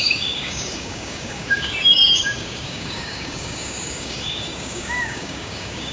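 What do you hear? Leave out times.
Rainforest ambience.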